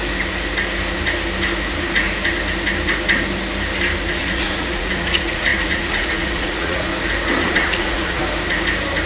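Whiteboard marker writing on a whiteboard: faint, irregular small squeaks and taps of the felt tip on the board, over a steady low room hum.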